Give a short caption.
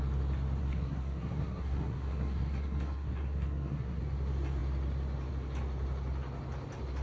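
Diesel engine of a GMC C8500 tandem-axle dump truck running as the truck drives.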